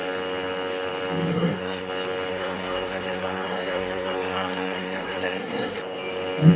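Steady electrical hum, several pitches held together, carried on a video call's audio line. A brief low murmur comes near the end.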